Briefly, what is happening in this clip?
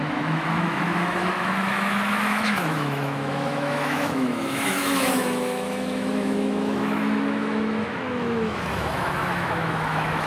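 Modified tuner car engines accelerating hard, the revs climbing with several gear changes.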